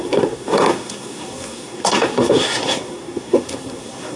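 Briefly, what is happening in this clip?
Screwdriver and hands working on a plastic LCD monitor back casing: a run of sharp clicks and scraping, rattling stretches as screws are backed out and the casing is handled.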